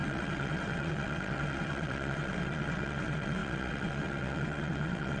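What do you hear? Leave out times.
Compact tractor's engine idling steadily, unattended, with an even hum that does not change.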